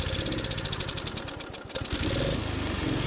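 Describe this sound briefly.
Suzuki-built engine of an old Toro lawnmower running ragged, cutting out and catching again several times.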